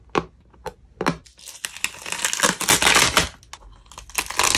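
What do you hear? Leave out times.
Dried crispy film being peeled off plastic bowls: irregular sharp cracks and crinkly tearing.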